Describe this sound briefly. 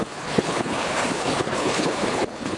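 Wind buffeting the microphone and water rushing past a moving boat, a loud, rough noise that rises and falls in gusts.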